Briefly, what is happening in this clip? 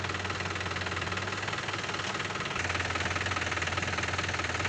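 Diesel engines of a JCB 3DX backhoe loader and an HMT 3522 tractor running steadily while the backhoe digs and loads soil.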